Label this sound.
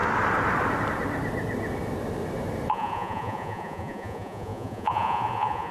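message alert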